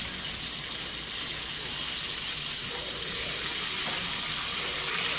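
Cooked adobo chicken pieces sizzling in hot oil and toasted garlic in a sauté pan: a steady hiss.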